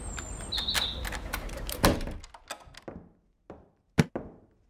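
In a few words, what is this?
ambience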